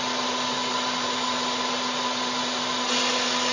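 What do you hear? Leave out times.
Table-mounted router switching on.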